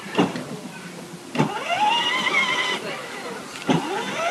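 Electric drive motor of a child's ride-on toy Audi whining as the car drives off, twice. Each run starts with a click and rises in pitch; the first dies away after about a second and a half.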